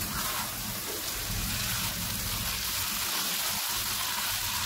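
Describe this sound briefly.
Vermicelli cooking in sugar syrup in a non-stick karahi on a gas flame, sizzling with a steady hiss and fine crackling.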